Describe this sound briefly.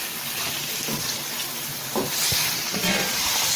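Chicken pieces sizzling in hot oil in a non-stick wok, stirred with a wooden spatula that scrapes and knocks against the pan now and then. The chicken is being fried with salt so that it lets out its water.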